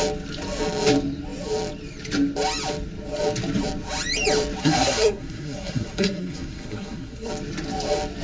Disused ferry wharf :: Jungdo-dong, Chuncheon, Gangwon-do, South Korea - Disused ferry wharf
...a floating wharf from which a ferry service previously operated...